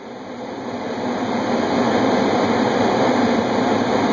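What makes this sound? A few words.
car heater fan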